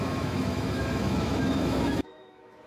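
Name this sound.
diesel locomotive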